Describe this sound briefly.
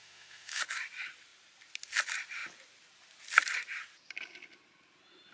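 Kitchen knife chopping spring onions on a wooden chopping board.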